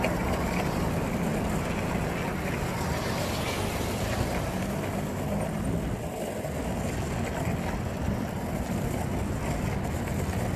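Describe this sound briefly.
Skateboard wheels rolling over road and paving on a downhill run.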